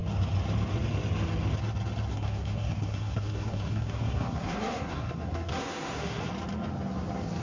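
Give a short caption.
Naturally aspirated 454-cubic-inch LS V8 in a drag-racing pickup.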